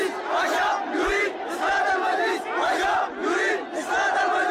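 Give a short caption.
A large crowd shouting and chanting together, many voices at once with a pulsing rhythm.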